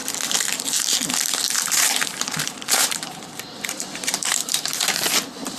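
Foil-style wrapper of a trading card pack being torn open and crinkled by hand, a run of sharp crackles with one loud snap about two and a half seconds in.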